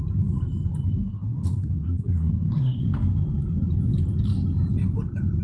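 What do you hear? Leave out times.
Steady low road and engine rumble of a moving car, heard from inside the cabin, with a few faint clicks.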